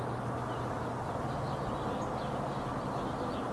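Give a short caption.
Outdoor background ambience: a steady low hum under an even hiss.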